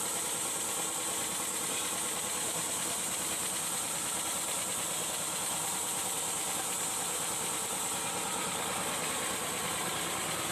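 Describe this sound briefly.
Belt-driven piston air compressor running steadily.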